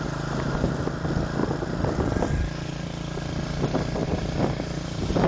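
Habal-habal motorcycle taxi's engine running steadily at low road speed, with scattered knocks and rattles. Near the end a burst of wind noise hits the microphone.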